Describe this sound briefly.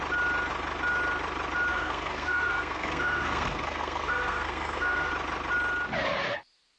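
Tractor engine running steadily.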